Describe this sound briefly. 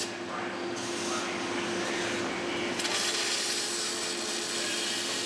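Robotic MIG welding arc.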